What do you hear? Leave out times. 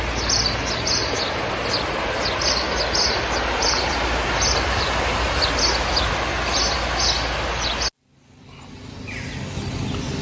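Small birds chirping again and again in short high chirps, over a steady rushing outdoor background noise.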